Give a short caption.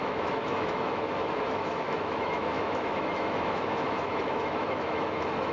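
A Monarch 36NN heavy-duty engine lathe running under power. Its geared headstock and drive train run with a steady, even mechanical whir and a faint steady whine.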